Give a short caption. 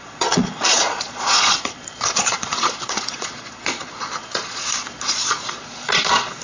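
Cardboard phone-box packaging being handled: the insert tray lifted out of the box, with irregular rustles, scrapes and light knocks of cardboard.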